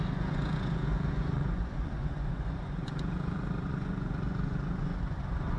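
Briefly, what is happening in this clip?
Steady drone of a moving car heard from inside the cabin: engine and tyre noise.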